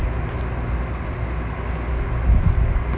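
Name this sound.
phone screen taps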